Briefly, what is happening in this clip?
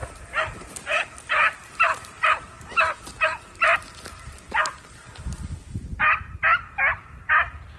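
A pack of beagles baying as they run a rabbit's trail.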